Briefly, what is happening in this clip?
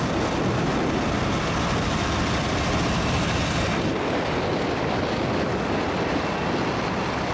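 British Rail Class 66 diesel-electric locomotive with its two-stroke V12 engine running steadily as it hauls a freight train, with the rumble of the train on the rails. Heard from a vehicle driving alongside, under a steady rush of wind and road noise.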